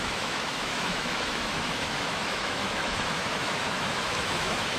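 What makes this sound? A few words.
waterfall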